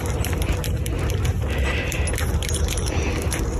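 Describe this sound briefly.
Light metallic clinking from two Westies' leash clips and harness or collar tags as the dogs walk on a split double leash. Many small, irregular clicks sound over a steady low rumble.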